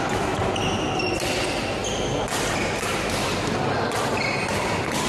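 Badminton rally: rackets striking the shuttlecock in a string of sharp hits about once a second, over the hum and chatter of a large hall.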